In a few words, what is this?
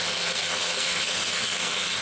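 power ratchet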